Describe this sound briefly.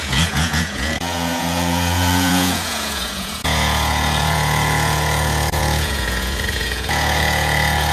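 Small two-stroke petrol engine of a children's mini dirt bike running as it is ridden slowly, its note stepping up and down several times as the throttle is opened and eased.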